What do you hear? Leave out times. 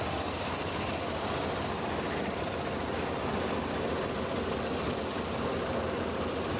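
Diesel locomotive engine idling close by: a loud, steady engine noise with a few held tones and no change in pace.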